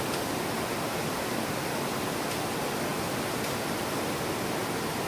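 Heavy rain falling steadily on a translucent plastic roof, an even rush of noise.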